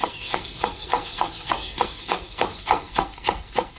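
Light, even tapping about three times a second, with faint high chirps in the first half.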